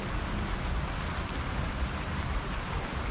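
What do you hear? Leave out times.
Steady rain falling on a wet slatted garden table and the plants around it, with scattered drops ticking, over a low rumble.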